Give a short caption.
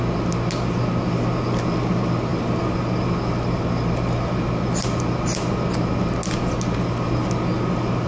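Haircutting scissors snipping through sections of wet hair held between the fingers: a scattering of faint, crisp snips.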